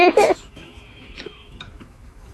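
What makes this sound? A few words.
eating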